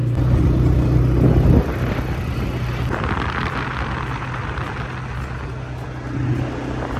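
ATV engine running steadily as the quad rides along a road. The engine is louder for about a second near the start, then eases off, and a rushing hiss of wind and road noise joins it from about three seconds in.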